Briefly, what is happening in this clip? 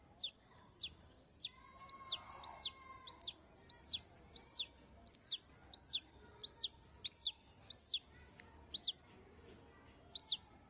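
Newly hatched chick peeping.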